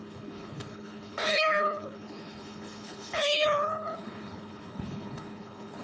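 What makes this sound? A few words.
meowing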